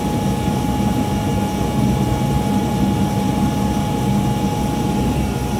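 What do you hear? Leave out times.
Radonett A1UV radon aerator running: the steady hum of its fan and water pump, with a constant whine over a low rumble.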